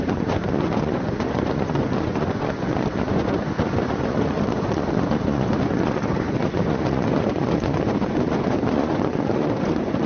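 Wind buffeting the built-in microphone of a Sony CX110 camcorder mounted on the outside of a moving car: a steady, loud rumble that buries the road and engine sound.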